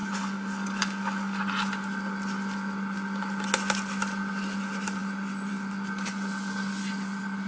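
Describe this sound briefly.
Light rustling and small clicks of hands handling a small LiPo battery and its charging leads and connectors on a plastic sheet, a few sharper clicks standing out, over a steady low electrical hum.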